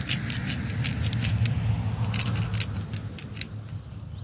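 Sharp crackles and pops from a venison steak grilling over the fire in a small folding grill, over a steady low rumble.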